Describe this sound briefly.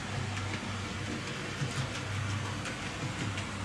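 Two TT-scale model railcars of the ČD class 850 running on sectional track: a steady hum of their small electric motors and wheels rolling on the rails. A few sharp clicks break in.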